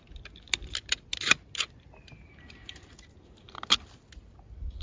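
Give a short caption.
Irregular sharp clicks and snaps.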